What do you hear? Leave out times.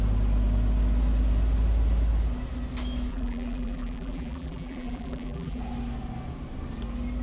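SOR NB12 city bus heard from inside during a ride: the engine and drive rumble swells and eases several times as the bus pulls away and slows, with a whine that comes and goes and occasional rattles and clicks.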